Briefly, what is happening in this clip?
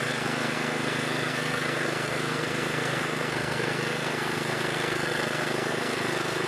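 Walk-behind brush hog mower's engine running steadily as the mower is pushed through grass and weeds.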